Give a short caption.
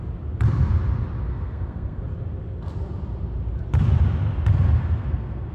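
A basketball bouncing on a hardwood gym floor: four separate hits, each ringing out in the echo of the large hall.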